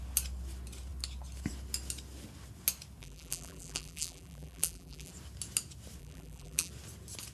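Metal-tipped knitting needles clicking against each other while knitting and purling a row of 1x1 rib: light, sharp, irregular clicks about two a second.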